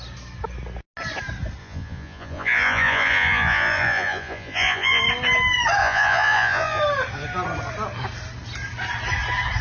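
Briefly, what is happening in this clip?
Gamefowl roosters crowing again and again.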